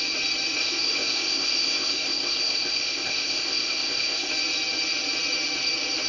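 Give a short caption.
A 10-inch benchtop bandsaw, slowed with a speed reduction pulley kit for metal, cutting through a 3/16-inch metal bar. The blade gives a steady whine over a grinding hiss as the bar is fed in.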